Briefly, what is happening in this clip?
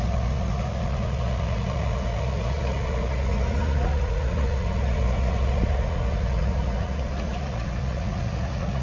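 Heavy diesel engine of earthmoving machinery running steadily, deep and even, with no sharp knocks or clanks.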